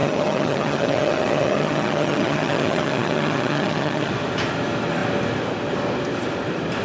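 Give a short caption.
Freight train of covered wagons rolling over a level crossing.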